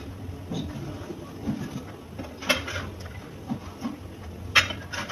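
Metal ladle faintly scraping and clinking against a ceramic serving dish while scooping stewed meat and vegetables, with a few light clicks, the sharpest about two and a half and four and a half seconds in.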